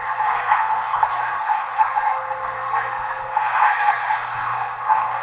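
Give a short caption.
Class 201 'Hastings' diesel-electric multiple unit under way, heard from inside its rear cab: a steady engine hum and a slightly wavering whine over the continuous running noise of wheels on rail.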